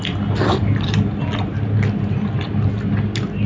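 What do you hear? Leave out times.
Close-miked eating sounds: wet mouth clicks and smacks while chewing fish and rice, together with sticky squishes of fingers working rice into curry gravy.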